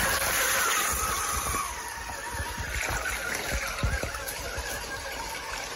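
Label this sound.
stream water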